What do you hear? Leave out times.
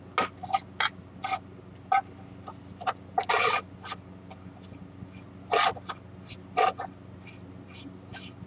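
Metal spatula scraping and tapping on a glass board as it chops and spreads a pile of dry flour, in short irregular strokes with pauses between.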